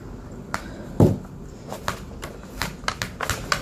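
Sharp, irregular clicks and taps of a pocket-knife point pricking air bubbles in a diamond-painting canvas under its plastic cover film, with one heavier knock about a second in and quicker clicks in the second half.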